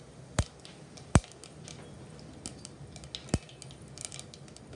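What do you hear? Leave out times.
Mustard, urad dal, cumin and fenugreek seeds spluttering in hot oil.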